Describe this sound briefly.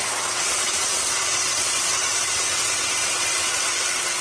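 Spindle moulder with twin saw blades cutting a tenon in oak. After a few faint knocks of the timber being positioned.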